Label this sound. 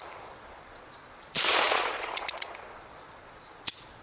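revolver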